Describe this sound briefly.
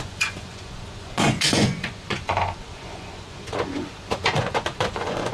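Irregular knocks, taps and clatter of hand tools and a shower pan being handled and shifted.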